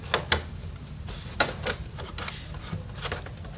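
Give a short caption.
Irregular sharp metal clicks from a socket wrench on a motorcycle spark plug as the freshly refitted plug is tightened, some clicks coming in quick clusters.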